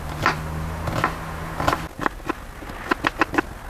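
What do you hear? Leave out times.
Kitchen knife chopping red onion on a wooden cutting board.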